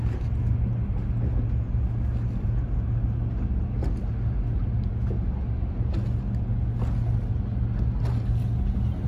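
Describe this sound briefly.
A boat's engine running steadily, a low, even hum with a few faint clicks over it.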